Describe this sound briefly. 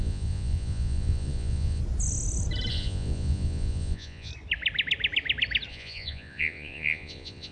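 Songbirds chirping, with short rising calls and several rapid trills.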